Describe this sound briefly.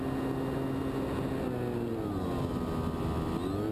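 Motor and propeller of a radio-controlled scale de Havilland Tiger Moth model, heard from on board, running with a steady hum.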